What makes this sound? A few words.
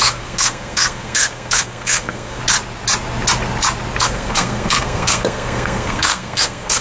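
spray bottle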